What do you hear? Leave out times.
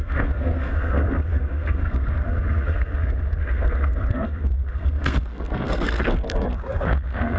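Surf water rushing and splashing around a surfboard, heard through a board-mounted GoPro in its waterproof housing, with a heavy low rumble of water and wind on the housing.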